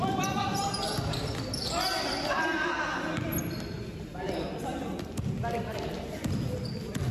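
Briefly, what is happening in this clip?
Basketball bouncing and players' sneakers on an indoor court floor during a game, with scattered sharp impacts, in a large echoing gym.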